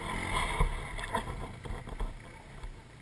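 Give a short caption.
Muffled low rumble of a stopped ATV's engine idling, heard through the GoPro housing.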